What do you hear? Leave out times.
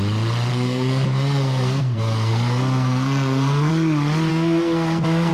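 Off-road vehicle engine revving hard and unevenly, its pitch rising and falling again and again as it works up the trail.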